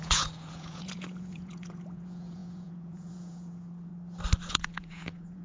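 A fish being released into shallow, rocky water: a sharp splash about half a second in and a quick flurry of splashes around four and a half seconds in, over a steady low hum.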